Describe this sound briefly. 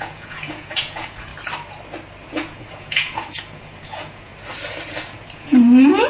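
A metal spoon clinks against a glass bowl of salad, amid eating and chewing sounds made up of many small clicks.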